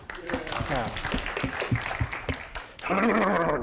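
Audience clapping and laughing, with scattered voices. About three seconds in, one loud voice gives a call with a wavering pitch.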